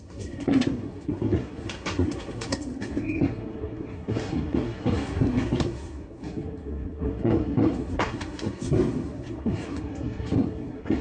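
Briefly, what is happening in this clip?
A massive fireworks barrage: a continuous low rumble of explosions, broken by frequent sharp bangs and cracks at irregular intervals.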